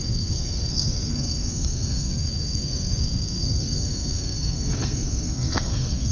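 Steady high-pitched insect chirring at two even pitches over a low rumble. In the second half, a few brief rustles and clicks as a person stands up and steps through the grass.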